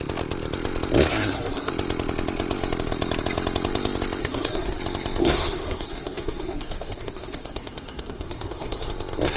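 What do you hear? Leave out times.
Echo CS 590 59.8 cc two-stroke chainsaw.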